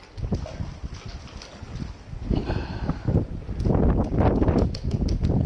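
A hooked redfish thrashing as it is landed: water splashing, then a fast run of knocks and slaps as the fish flops on wooden dock planks, loudest in the second half. Wind buffets the microphone.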